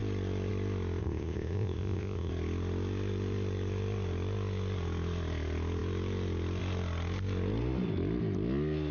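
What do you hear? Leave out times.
250 cc enduro motorcycle engine running under way, its revs rising and falling again and again with the throttle. It is held in first gear because the gear-shift lever is broken.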